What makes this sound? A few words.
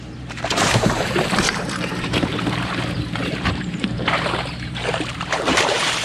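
water splashing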